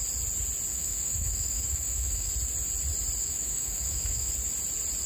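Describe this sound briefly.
Steady high-pitched drone of insects, unbroken throughout, with a low rumble underneath.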